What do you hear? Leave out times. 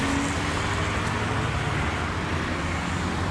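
Steady low rumble of motor traffic, with engine hum whose pitch shifts a couple of times.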